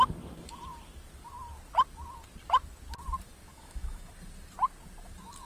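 Bird calls: short, sharp rising chirps every second or so, with softer arched notes between them.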